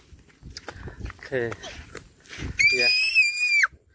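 A young child's high-pitched squeal, held for about a second near the end and cut off sharply, after a few quiet spoken words.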